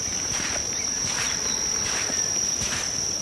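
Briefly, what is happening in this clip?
A steady, high-pitched insect trill.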